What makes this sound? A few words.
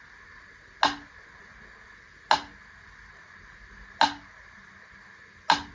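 metronome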